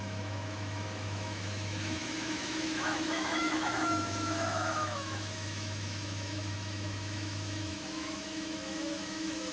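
Single-disc rotary floor scrubber running, its brush churning through a soapy, foam-covered shag carpet: a steady motor hum over a wet scrubbing noise, briefly louder near the middle.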